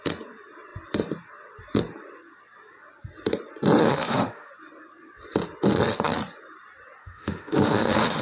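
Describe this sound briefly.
Kinetic sand being pressed flat with a stamp, a quick run of dull thuds.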